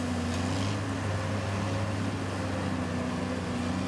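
Bobbed military truck's engine running steadily under load as the truck drives through and out of a mud hole, its pitch drifting only slightly.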